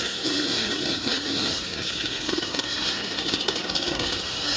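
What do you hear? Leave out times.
Twinshock motocross bike engine racing on a dirt track, its pitch rising and falling again and again as the throttle is opened and shut through the corners, with a steady rush of wind over it.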